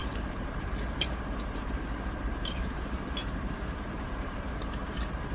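A person eating with a fork from a plate: quiet chewing and a few short, sharp clicks of cutlery against the plate, over a steady low room hum.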